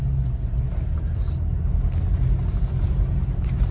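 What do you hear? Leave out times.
A motor vehicle running: a steady low rumble with a constant engine hum.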